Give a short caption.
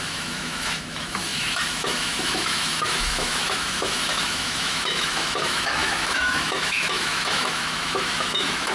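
Beef sizzling on a flat steel teppan griddle while metal spatulas scrape and clack against the plate in quick, irregular strokes.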